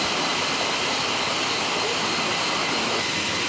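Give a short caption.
A steady rushing noise with a faint, high, pulsing insect trill above it.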